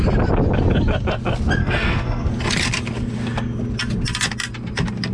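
Handling noises: a run of short sharp clicks, taps and scrapes, with a quick flurry of clicks about four seconds in, over a steady low hum.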